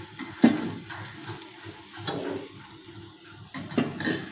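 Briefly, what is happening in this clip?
A small piece of dough sizzling faintly in hot oil in a kadai, showing that the oil is hot enough for frying.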